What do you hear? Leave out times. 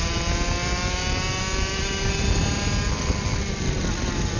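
High-revving two-stroke racing kart engine at full race pace, repeatedly winding up in pitch along the straights and dropping off into the corners.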